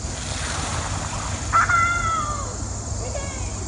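Bicycle tyres splashing through shallow water running over a paved path. About two seconds in comes a high, falling cry lasting about a second, the loudest sound here, and a shorter falling cry near the end.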